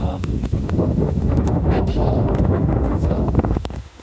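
Wind buffeting the microphone: a loud, steady low rumble that drops away suddenly at the end.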